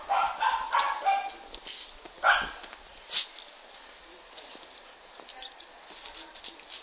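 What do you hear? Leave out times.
Dogs barking during rough play.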